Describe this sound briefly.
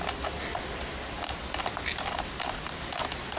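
Phillips screwdriver backing out a small screw from the plastic bottom cover of an Acer Aspire One netbook: faint, irregular light clicks and ticks, bunched in a few clusters.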